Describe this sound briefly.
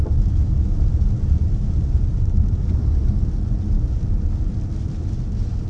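Car driving slowly along a snow-covered street, heard from inside the cabin: a steady low rumble of engine and tyres.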